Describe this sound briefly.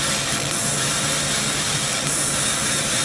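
CO2 laser cutting machine running as it cuts 0.3 mm brass sheet: a steady hiss over a low hum.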